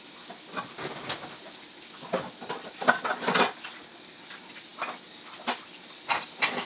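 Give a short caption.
Kitchen tap running into a stainless steel sink while dishes, glasses and cutlery clink as they are rinsed and handled.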